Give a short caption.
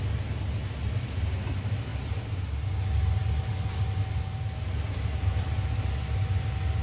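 Steady low mechanical rumble with a hiss, and a faint steady high whine that drops out now and then.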